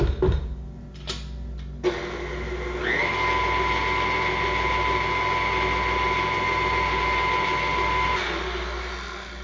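Tilt-head stand mixer with a dough hook, mixing the first cup of flour into yeast water. A few knocks come first. The motor starts about two seconds in, steps up to a steady whine a second later, and winds down near the end.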